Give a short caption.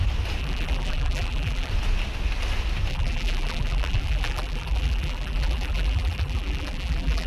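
Steady rain falling, with scattered individual drops ticking close to the recorder and a steady low rumble underneath.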